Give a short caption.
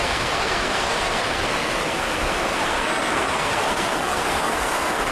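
Small sea waves breaking and washing up a sandy beach.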